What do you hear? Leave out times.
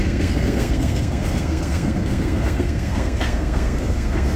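Freight cars rolling past close by, a steady rumble with wheel clatter.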